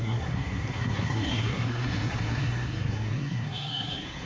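Street traffic: a motor vehicle engine running close by with a steady low hum that eases off after about three and a half seconds. Brief high-pitched tones come near the end.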